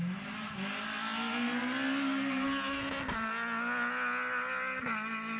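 Rally car engine accelerating hard, its pitch climbing steadily for about three seconds. The tone breaks off sharply and comes back lower, as at a gear change, and breaks briefly once more near the end.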